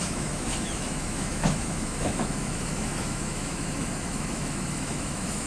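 Tezeller TezAuto LF1200 city bus heard from inside the passenger cabin: a steady engine rumble as the bus creeps through traffic, with a few cabin rattles and one sharper knock about one and a half seconds in.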